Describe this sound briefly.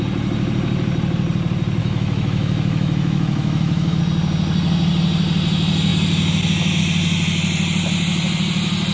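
2003 Dodge Ram's 5.9 Cummins inline-six turbo diesel, fitted with a BD Howler VGT turbo, running at a steady low speed as the truck rolls past.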